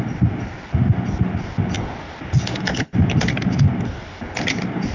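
Typing on a computer keyboard: irregular key clicks in short runs.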